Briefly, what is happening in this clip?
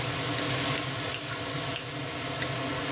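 Tomatoes and scrambled egg sizzling in a hot wok as a wooden spatula stirs them, with scattered clicks and scrapes of the spatula on the wok.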